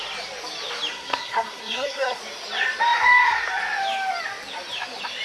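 A rooster crowing once near the middle, a drawn-out call of about a second and a half, over small birds chirping in short falling notes.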